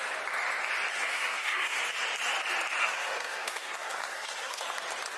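The din of a busy table tennis hall: a dense, steady clatter of many balls striking tables and bats at once, with a few sharper single clicks in the second half.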